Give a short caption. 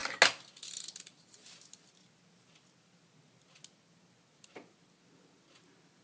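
Hands handling paper card and small craft tools on a cutting mat: scattered taps, clicks and paper rustles.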